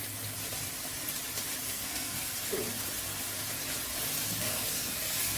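Diced carrots and vegetables sizzling in hot oil in a frying pan, a steady hiss.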